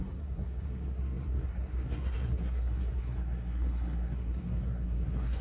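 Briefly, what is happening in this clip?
Land Rover Discovery 200Tdi turbo-diesel four-cylinder running under way, heard from inside the cab as a steady low drone with road noise and a few knocks over the rough dirt road.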